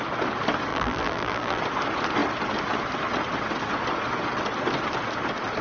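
Steady rain falling, a faint even patter of fine drop ticks.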